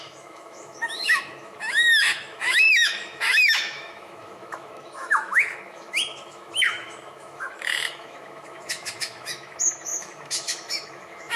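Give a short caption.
Male superb lyrebird singing a mimicry sequence.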